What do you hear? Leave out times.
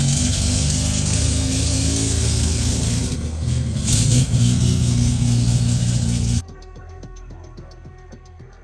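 Car engine running loudly and revving, its pitch rising and falling in places.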